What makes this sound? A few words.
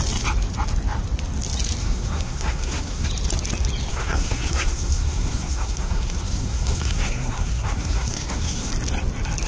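dog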